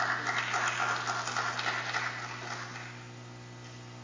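A few people in the congregation clapping, sparse and irregular, dying away after about two and a half seconds.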